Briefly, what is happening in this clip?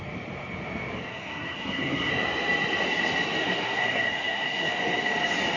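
Long Island Rail Road electric multiple-unit commuter train pulling into the station platform.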